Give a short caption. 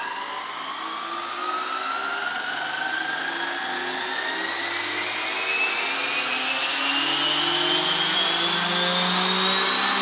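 Electric drivetrain and fenestron tail fan of a Roban EC130 800-size RC helicopter spooling up slowly with its main blades off. The whine rises steadily in pitch and grows louder throughout, several tones climbing together. This is the first spool-up test after the mechanics were fitted into the scale fuselage.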